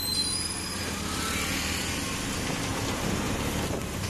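Motorcycle engine of a motorcycle taxi cab running steadily under way, heard from inside the cab, with road and wind noise; it grows slightly louder over the few seconds.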